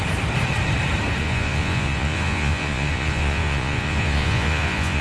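A TGV high-speed train at speed, heard from inside a passenger car: a steady low rumble and rushing running noise that does not change.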